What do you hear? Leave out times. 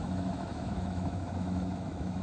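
Kubota DC-70 combine harvester's diesel engine running steadily under load as the machine cuts and threshes rice, the engine drone mixed with the noise of the harvesting machinery.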